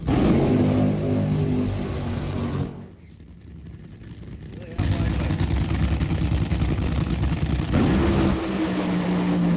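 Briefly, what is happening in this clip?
Nitro Funny Car's supercharged nitromethane engine at full throttle.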